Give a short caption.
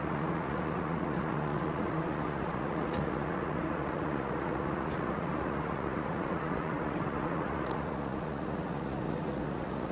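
Steady cabin noise of an Airbus A319 at cruise, heard from a window seat beside the engine: a constant rush of airflow and engine noise with a steady low hum underneath.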